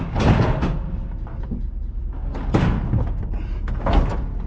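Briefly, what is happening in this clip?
Pickup truck tailgate being lifted and pushed shut by hand, with a series of five metal clunks and scrapes.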